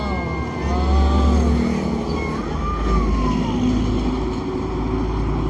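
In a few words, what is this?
road traffic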